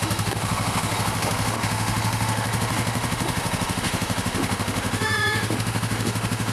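ATV (quad) engine idling with a steady, rapid, even putter. A short high-pitched call or tone sounds once about five seconds in.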